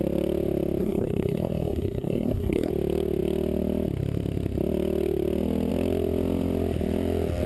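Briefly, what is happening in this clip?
Off-road vehicle's engine heard from the rider's helmet, pulling through sand with its pitch rising and falling as the throttle changes.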